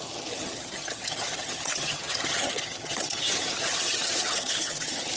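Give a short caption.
Dead hosta leaves rustling and crunching as they are pulled and torn out by hand, with a few sharp clicks.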